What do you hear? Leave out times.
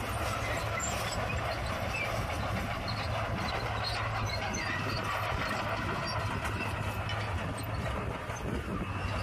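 Heavy earthmoving machinery running.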